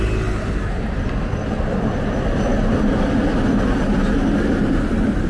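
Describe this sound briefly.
City street traffic.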